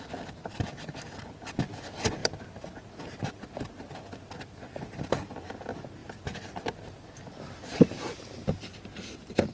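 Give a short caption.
Hands screwing plastic twist fasteners into a car's footwell trim panel and working the carpet back into place: irregular small plastic clicks and knocks amid scraping and rustling of carpet and trim.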